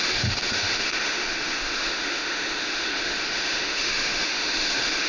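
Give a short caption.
Heavy whitewater rapids rushing steadily around a kayak running them.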